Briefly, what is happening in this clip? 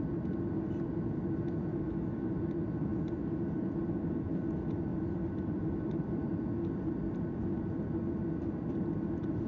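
Steady cabin drone of a Boeing 737-800 taxiing, its two CFM56-7 turbofans running at taxi power. A constant rumble carries a couple of thin steady whine tones above it.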